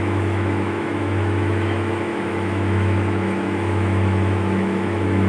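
A steady low electrical hum with faint hiss; its lowest tone dips briefly about every second and a quarter, giving a slow pulsing.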